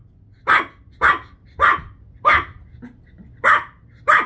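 Small puppy barking: six sharp, high-pitched barks about half a second apart, with a short pause near the middle.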